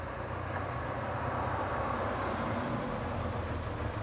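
Road traffic on the street: motor vehicles passing, with a steady low rumble and a rush that swells about two seconds in and then eases.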